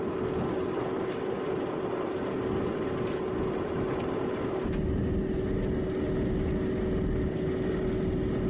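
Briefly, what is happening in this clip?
Small sailboat engine running steadily while motoring, a constant hum over a deep rumble.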